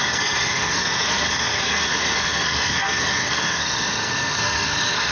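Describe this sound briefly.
Gas torch flame hissing steadily as it heats a cracked cast-iron tractor transmission housing for flame-spray welding.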